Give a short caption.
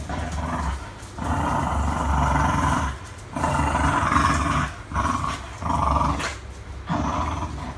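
English bulldog snoring in her sleep.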